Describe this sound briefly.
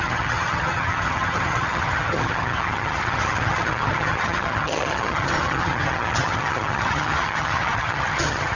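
Weight plates hanging from straps on a loaded yoke bar knocking and clanking faintly now and then as the yoke is carried, over steady room noise.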